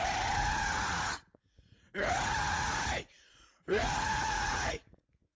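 Three harsh, distorted vocal screams in the extreme-metal style, each lasting a little over a second with short gaps between, unaccompanied by instruments.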